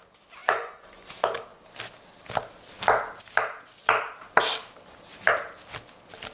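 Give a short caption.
Santoku knife slicing and chopping mushrooms on a wooden cutting board.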